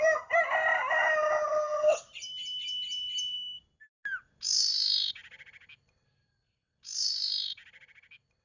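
A rooster crows for about two seconds, then ioras (sirtu) call: first a held high whistle, then twice a falling whistle that breaks into a fast rattling trill.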